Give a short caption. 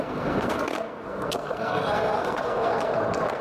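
Skateboard wheels rolling on smooth concrete, broken by sharp clacks of the tail popping and the board landing, with trucks grinding and sliding along concrete ledges. The audio cuts abruptly between short clips.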